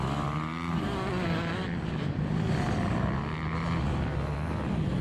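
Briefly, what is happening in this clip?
Off-road dirt bike engines revving hard and changing gear as the bikes race over sand, their pitch rising and falling over and over, with more than one bike heard at once.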